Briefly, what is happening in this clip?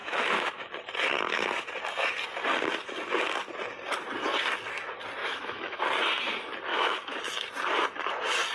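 Close-miked chewing of crunchy foam ice coated in matcha powder: a dense, irregular run of sharp crackling crunches as big bites of the frozen ice are broken up in the mouth.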